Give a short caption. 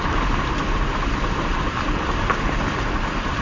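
Toyota 4Runner running and rolling slowly along a dirt road, a steady low rumble, with a couple of faint clicks.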